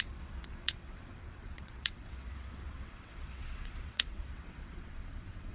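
A cigarette lighter clicking several times as a cigarette is lit, the sharp clicks spaced unevenly over a few seconds, over a low steady rumble.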